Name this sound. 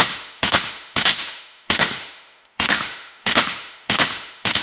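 rifle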